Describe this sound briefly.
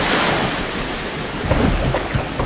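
Small waves washing in and out at the shore, with wind gusting on the microphone.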